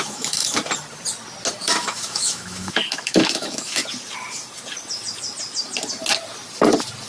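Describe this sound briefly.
Scattered metallic clicks and clinks of hand tools and engine parts as the cylinder head cover of a small 150cc engine is fitted and its bolts are run down with a ratchet wrench.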